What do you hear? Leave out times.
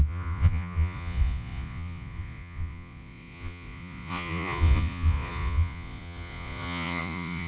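Dirt bike engines passing by on a race trail, their pitch gliding down as they go past, over gusty wind noise on a helmet-mounted camera's microphone.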